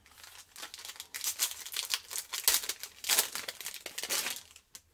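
Foil wrapper of a 2021 Panini Mosaic football card pack being torn open and crumpled by hand: a dense run of crinkling and crackling that dies away near the end.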